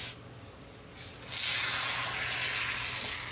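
Aerosol can of expanding injection foam spraying through its nozzle tube: a short hiss at the start, then a longer hiss of about two seconds.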